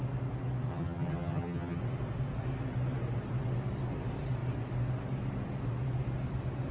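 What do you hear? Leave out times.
New York City subway train running: a steady, loud rumble with a constant low hum.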